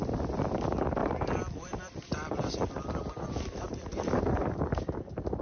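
Wind buffeting the microphone in a steady low rumble, over the rustle of a cast net being dragged across dry grass.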